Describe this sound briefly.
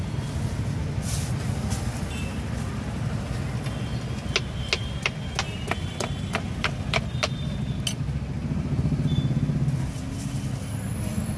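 Knife chopping papaya on a wooden cutting board.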